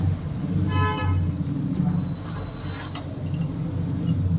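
A short vehicle horn toot about a second in, over a steady low hum, with a light click near the middle.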